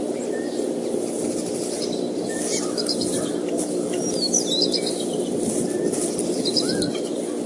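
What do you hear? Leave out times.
Small songbirds chirping now and then around the nest.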